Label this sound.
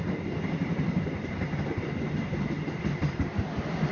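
passenger train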